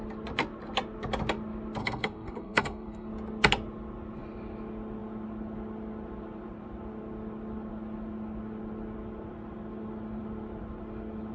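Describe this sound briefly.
Keys clicking on a Tandy Color Computer 3 keyboard.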